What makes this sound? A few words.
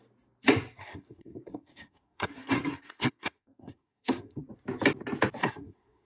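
knife chopping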